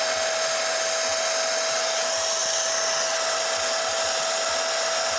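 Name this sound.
carpet cleaner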